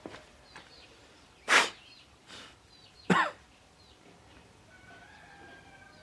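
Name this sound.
cough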